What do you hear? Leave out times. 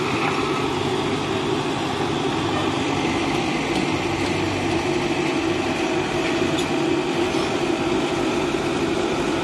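Komatsu PC71 hydraulic excavator's diesel engine running steadily under load while the machine pushes and levels soil with its dozer blade and bucket, with a few faint knocks from the working gear.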